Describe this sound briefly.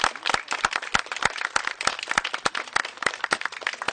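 A small group of people applauding, individual hand claps irregular and distinct rather than a dense roar.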